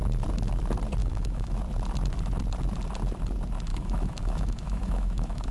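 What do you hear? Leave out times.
Wind buffeting the microphone of a camera moving fast along a rough dirt trail: a continuous low rumble with knocks and rattles from the bumpy ride.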